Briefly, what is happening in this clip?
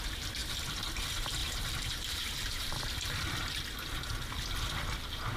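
Water from a hand-held hose sprayer running steadily onto a dog's wet coat, rinsing the head.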